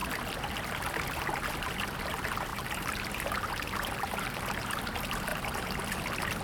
梅川, West Dist., Taichung City - Stream and Traffic Sound
Stream sound, Traffic Sound, Binaural recordings, Zoom H2n MS+XY